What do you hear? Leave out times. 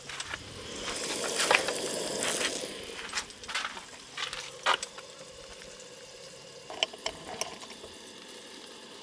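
Food-prep handling at a small wooden counter.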